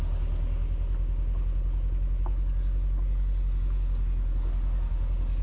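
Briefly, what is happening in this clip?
Stock exhaust of a 2021 Subaru WRX STI with a turbocharged 2.5-litre boxer flat-four, idling with a steady, deep rumble from the quad tips.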